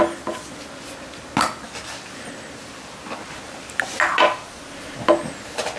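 Hard plastic cap of a cosmetic pump bottle clicking and knocking as it is pulled off and the bottle is handled: a handful of short, sharp clicks, the loudest about one and a half seconds in and a quick cluster of them around four seconds in.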